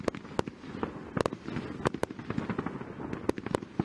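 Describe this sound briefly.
Fireworks display going off continuously.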